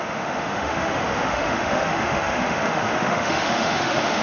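Steady rushing of Brownstone Falls, a waterfall pouring down a rock gorge.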